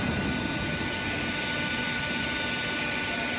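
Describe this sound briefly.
Hydraulic pipe-bending machine running: a steady mechanical hum with a high whine from its hydraulic unit, and one sharp click late on.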